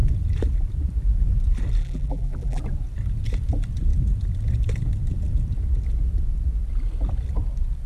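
Wind buffeting the microphone as a steady low rumble, with scattered light clicks and knocks.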